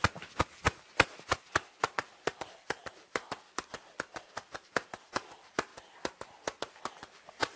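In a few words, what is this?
patting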